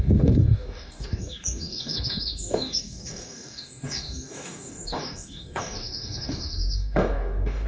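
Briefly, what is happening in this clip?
Small songbirds singing.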